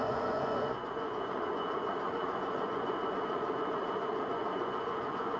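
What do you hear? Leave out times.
Metalworking machine tool running a cut under power feed: a steady mechanical noise with a constant whine.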